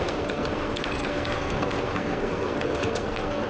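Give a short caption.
Computer keyboard typing: faint, irregular key clicks over a low steady hum.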